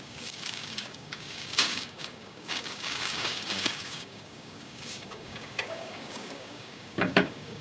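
Aluminium foil crinkling and rustling in irregular bursts as foil-wrapped meat is handled and set down on a smoker's steel grate, with a few light clicks and one short, sharp knock near the end.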